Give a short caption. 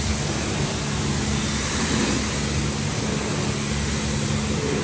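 High-pressure car wash lance running.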